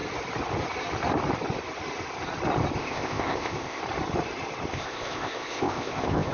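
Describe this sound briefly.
Passenger train running at speed, heard from an open coach door: irregular knocking and clatter of the wheels over the rails, mixed with the rush of a long goods train of open wagons going by on the next track.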